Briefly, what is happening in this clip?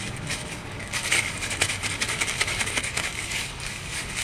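Thin plastic bag crinkling in short, irregular rustles as flour is shaken out of it into a steel bowl, over a steady low rumble.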